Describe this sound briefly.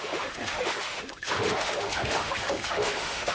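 Water rushing and splashing around a bamboo raft.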